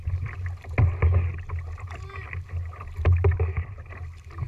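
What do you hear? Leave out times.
Kayak paddling.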